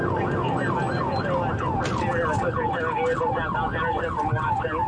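Police car siren on yelp, a rapid up-and-down sweep about four times a second, heard from inside the pursuing patrol car over engine and road noise.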